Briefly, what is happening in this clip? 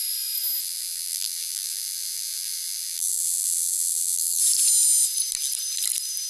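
Tesla Model Y charging noise, its high-pitched whine from the car heating its battery before it charges at the full rate, heard fast-forwarded so that it comes out as thin, very high squeals and whistles.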